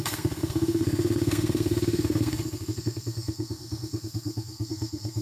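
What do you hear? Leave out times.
Small motorcycle engine pulling away on a rough dirt path.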